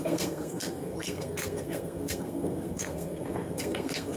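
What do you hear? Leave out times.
Close-up chewing with the mouth closed.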